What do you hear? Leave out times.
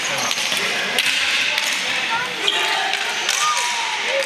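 Ball hockey game play in an echoing indoor rink: sticks clacking and the ball knocking against sticks and boards again and again, with players shouting and calling to each other throughout.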